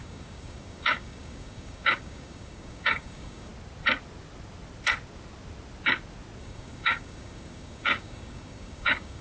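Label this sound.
clock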